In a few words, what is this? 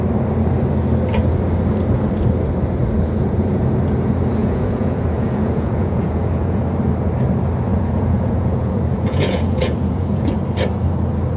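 excavator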